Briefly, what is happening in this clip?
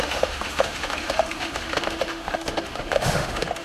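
Hooves of a pair of heavy draught horses clip-clopping on a hard road as they pull a passenger wagonette, a quick run of sharp knocks over the steady rolling noise of its wheels.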